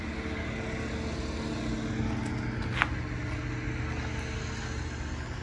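Steady low machine hum with a few faint steady tones running through it, and one short high squeak about two and a half seconds in.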